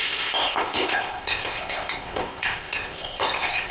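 Hot oil tempering sizzling in a steel bowl and dying away over the first second, while a metal spoon scrapes and taps against the pan and bowl in about a dozen sharp clicks.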